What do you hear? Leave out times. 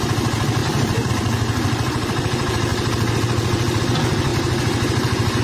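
The 10 HP Kirloskar air-cooled diesel engine of a concrete mixer with a ladder hoist, running steadily.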